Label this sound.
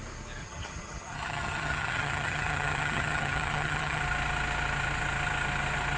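diesel engine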